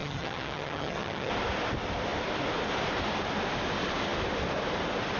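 Hurricane-force wind and heavy surf: a steady loud rush of wind and breaking waves, with gusts buffeting the microphone in low thumps.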